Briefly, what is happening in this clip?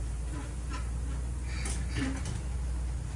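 1955 Gillig school bus engine running on the road, heard inside the cab with body rattle.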